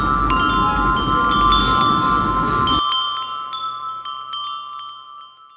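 Wind chimes ringing, with many light strikes over sustained ringing tones. A low background noise cuts off suddenly about halfway through, and the chimes ring on and fade away near the end.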